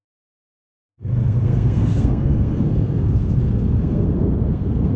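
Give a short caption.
Motor scooter riding at road speed: a steady engine hum under wind rushing over the microphone.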